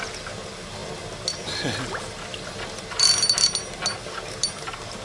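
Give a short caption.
A hooked carp splashing and swirling at the surface while it is played on a bent float rod, with scattered light clicks from the tackle.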